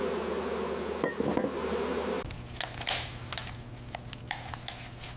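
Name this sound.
bees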